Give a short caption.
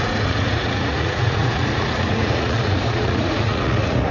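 Engines of several demolition derby cars running together in the arena, a steady dense din.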